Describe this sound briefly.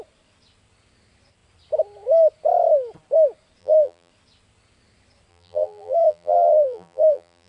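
Spotted dove cooing.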